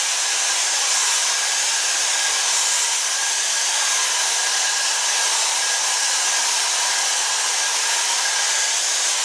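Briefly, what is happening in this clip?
Hair dryer running steadily, drying freshly dabbed-on leather colourant: an even rush of air with a thin steady whine in it.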